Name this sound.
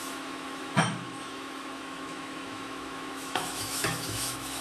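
spatula scraping pan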